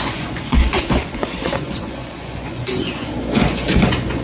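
A metal spoon scooping rice filling out of a frying pan: a few scattered clinks and knocks against the pan, the loudest about a second in.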